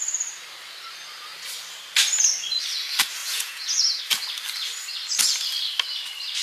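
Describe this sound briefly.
Small birds chirping outdoors.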